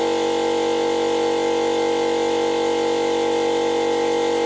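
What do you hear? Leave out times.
Electric air compressor running with a steady hum, inflating a motorcycle tyre.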